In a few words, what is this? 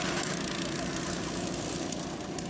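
go-kart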